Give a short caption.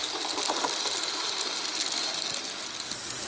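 Z-gauge model trains running on a layout: a thin steady motor whine over the hiss and rattle of tiny wheels on the track.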